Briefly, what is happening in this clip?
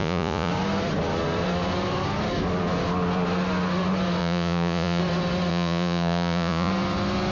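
Onboard sound of a 125cc micro sprint car engine running on a dirt oval, its pitch rising and falling with the throttle.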